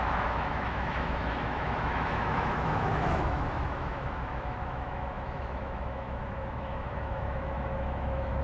Court-St.-Étienne, Belgique - N25 au Chenoy
A dense trafic on the local highway, called N25.